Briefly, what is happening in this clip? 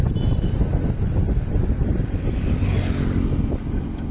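Wind rushing over the microphone of a moving motorbike, with its engine running underneath.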